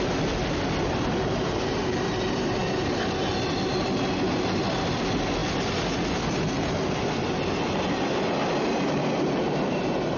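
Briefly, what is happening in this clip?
Freight train of loaded flatcars rolling past at close range: the steady, loud sound of steel wheels running over the rails, with a few faint high ringing tones over it.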